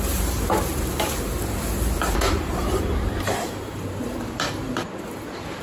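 Wooden spatula stirring and tossing cooked rice with potato in a nonstick kadai: soft scraping of rice against the pan with a few scattered light knocks and scrapes, over a faint sizzle.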